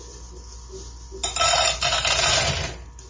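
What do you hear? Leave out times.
A rigid plastic spatula scraping freshly refined silver crystal around a stainless steel bowl in many short strokes, with a few sharp knocks against the bowl.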